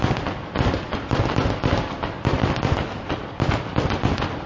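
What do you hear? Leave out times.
Aerial firework shells bursting in rapid succession.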